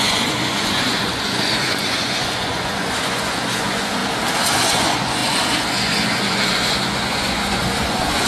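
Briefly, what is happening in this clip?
Outdoor ambience in light rain and breezy wind: a rushing hiss that swells several times over a steady low hum, with no speech.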